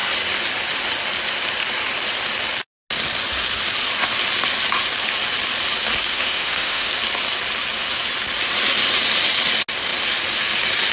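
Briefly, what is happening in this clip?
Chicken breast pieces searing in a hot frying pan.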